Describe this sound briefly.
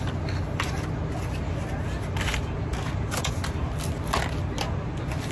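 Small packaged lip oils being handled and sorted on a table: a few light clicks and taps.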